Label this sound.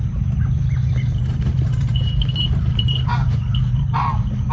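goose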